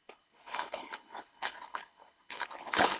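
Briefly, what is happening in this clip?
A padded plastic Priority Mail envelope being torn open by hand, with the bubble wrap inside crinkling as the package is pulled out: several short bursts of tearing and rustling.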